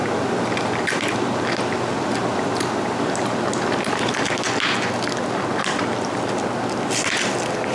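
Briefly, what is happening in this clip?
Close-miked wet mouth sounds of licking and sucking a sugar-coated Sour Patch hard lollipop.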